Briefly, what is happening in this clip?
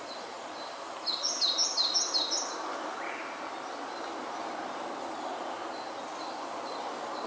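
Outdoor ambience with birds calling over a steady low background hiss.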